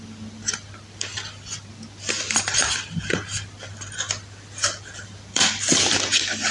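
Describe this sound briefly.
Plastic cosmetics packaging being handled.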